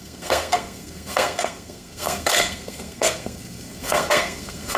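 Kitchen knife slicing carrot into thin slices, each cut ending in a sharp tap of the blade on the cutting board, about two cuts a second and often in close pairs.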